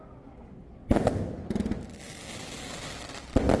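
Two aerial firework shells bursting overhead, one about half a second in and another about two and a half seconds later. Each sudden bang is followed by a fading crackle and hiss.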